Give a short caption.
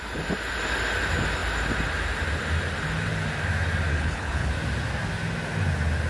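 NS TRAXX class 186 electric locomotive hauling ICRm intercity coaches through a station without stopping.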